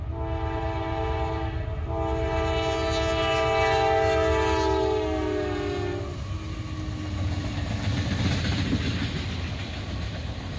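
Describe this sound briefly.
A CSX freight locomotive's air horn sounds a chord in several blasts as it approaches.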